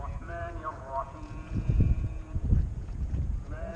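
Wind buffeting the microphone in gusts, loudest about two seconds in and again near three seconds, with faint voices in the first second and a faint held tone after it.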